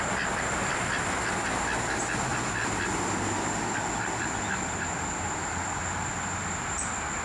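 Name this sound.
duck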